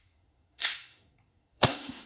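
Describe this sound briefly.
Gas-powered airsoft 1911 pistol firing seven single shots of 6 mm BBs, each a sharp crack.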